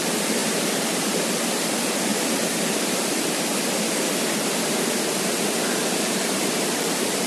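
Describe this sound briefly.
Creek water flowing in a steady, even rush.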